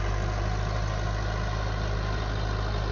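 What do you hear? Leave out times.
Heavy diesel engine of earthmoving machinery running steadily with a low drone.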